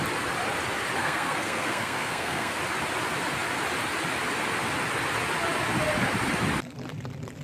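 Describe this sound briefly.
Heavy rain pouring onto a paved, water-covered courtyard, a loud steady hiss of downpour splashing on the ground.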